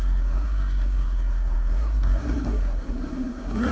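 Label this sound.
motorcycle engine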